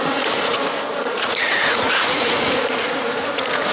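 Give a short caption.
Honeybees buzzing around an open nucleus hive, a faint steady hum of many wings.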